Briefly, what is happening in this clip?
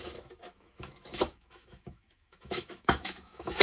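Flat metal target plate and its fittings being handled and set down on a wooden workbench: irregular clanks and knocks with rubbing and scraping between them.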